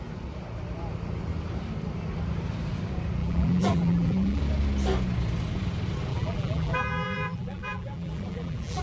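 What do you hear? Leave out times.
A large tour bus's diesel engine running as it passes close.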